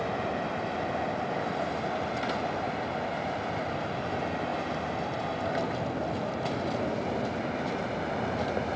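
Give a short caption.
Amphibious swamp-buggy excavator's diesel engine running steadily, a continuous mechanical rumble.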